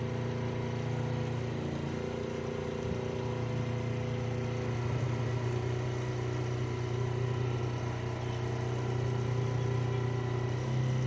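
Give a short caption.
Jack E4S four-thread overlock machine sewing fabric at a steady speed: its motor and stitching mechanism run with an even hum.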